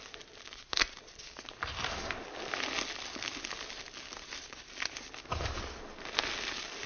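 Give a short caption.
Hands squeezing and sifting crushed, dyed Chalklate gym chalk.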